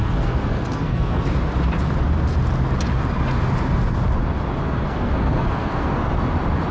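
City street ambience: a steady low rumble of motor traffic, with a few faint clicks.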